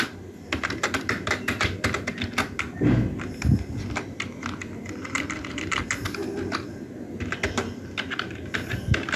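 Computer keyboard typing in quick bursts of keystrokes with short pauses between them, with one dull thump about three and a half seconds in.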